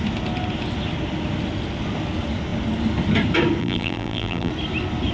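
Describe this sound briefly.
Passenger coaches rolling slowly through an automatic coach-washing plant: a steady low rumble of wheels on rail.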